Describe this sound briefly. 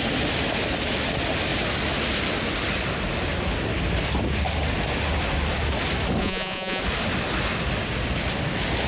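Steady hiss of traffic on a rain-soaked road, car tyres swishing over wet pavement, with wind noise on the microphone.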